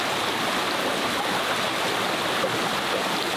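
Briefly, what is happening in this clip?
Forest stream flowing, a steady, even rush of water with no change in level.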